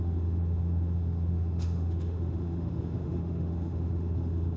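Bombardier Q400 turboprop engines and propellers droning steadily, heard from inside the passenger cabin: a deep, even hum with a second, higher tone above it.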